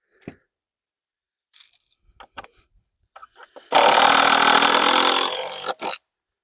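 Cordless drill driving a screw into stacked 2x8 lumber: a steady motor whine lasting about two seconds starting a little past halfway, then cutting off. A few faint knocks of the boards being handled come before it and just after.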